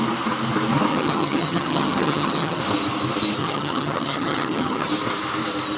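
Handheld electric disc sander running steadily with a motor hum and a faint high whine, its pad rubbing across a wooden tabletop.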